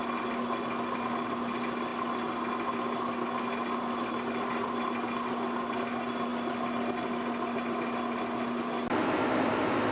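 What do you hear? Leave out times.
Metal lathe running steadily with a constant hum.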